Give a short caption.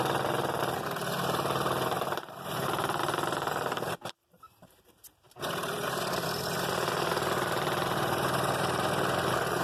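Scroll saw running steadily, its reciprocating blade cutting through a stack of half-inch aspen and walnut.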